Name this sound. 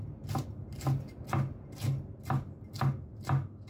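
knife chopping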